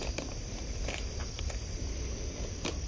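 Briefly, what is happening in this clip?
Insects droning on a steady high pitch over a low rumble, with scattered sharp clicks and knocks.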